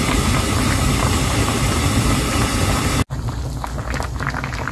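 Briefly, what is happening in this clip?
Doenjang jjigae bubbling at a rolling boil in an earthenware ttukbaegi pot: a steady bubbling.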